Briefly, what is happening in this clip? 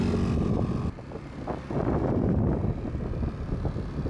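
Motor scooter engine running steadily, its pitch falling a little just before it changes.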